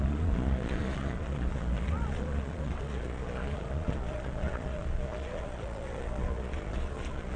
Halle_World_Listening_Day_200718
WLD2020, World Listening Day 2020, in Halle, double path synchronized recording
In Halle Ziegelwiese Park, Saturday, July 18, 2020, starting at 7:48 p.m., ending at 8:27 p.m., recording duration 39’18”
Halle two synchronized recordings, starting and arriving same places with two different paths.
This is file and path B:
A- Giuseppe, Tascam DR100-MKIII, Soundman OKMII Binaural mics, Geotrack file:
B – Ermanno, Zoom H2N, Roland CS-10M binaural mics, Geotrack file:
Sachsen-Anhalt, Deutschland, 18 July, 19:48